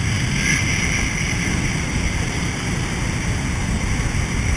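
Steady wind noise from airflow buffeting the camera microphone while flying under a tandem paraglider, strongest in the low range.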